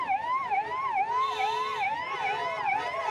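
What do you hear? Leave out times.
Emergency-vehicle siren in a fast yelp.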